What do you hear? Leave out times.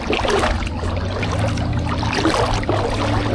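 Sea water splashing and lapping close to a microphone held at the water's surface, in irregular sloshes.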